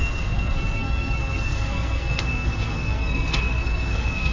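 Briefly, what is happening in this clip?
Steady factory machinery noise at a press brake.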